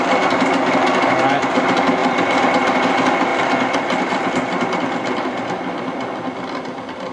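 Milling machine head running on a variable-frequency drive, a steady mechanical hum and gear noise with a thin high whine. About four and a half seconds in it begins to wind down, fading to the end, as the speed is turned down fast enough that the drive faults out.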